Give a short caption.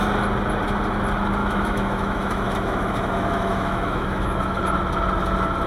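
Wheeled tractor's diesel engine running steadily under way, heard from inside the cab.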